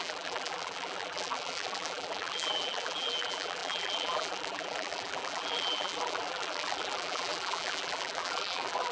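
Light rain pattering on icy leaf litter and branches, an even hiss with many small scattered ticks. A few short high whistled notes sound about two and a half and five and a half seconds in.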